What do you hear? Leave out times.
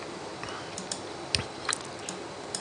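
A handful of faint, scattered clicks from a computer mouse as software options are selected, over quiet room tone.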